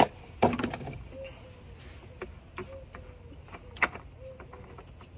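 A few sharp clicks and knocks of hands handling a new oil filter at an outboard engine under its open cowling, the loudest near the start and a little past three and a half seconds in. A dove coos faintly and repeatedly in the background.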